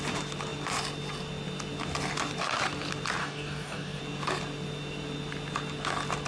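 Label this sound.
plastic bag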